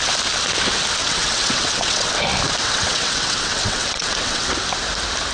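Hail pattering on the forest leaves and leaf litter: a steady hiss with scattered sharper ticks of single stones striking.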